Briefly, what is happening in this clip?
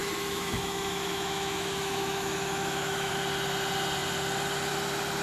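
Marine travel lift's engine and hydraulics running steadily with a constant hum as it hoists a yacht in its slings.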